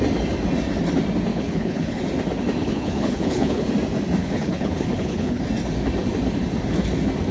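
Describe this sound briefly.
Covered hopper cars of a long freight train rolling past close by: a steady rumble of steel wheels on rail with occasional clacks.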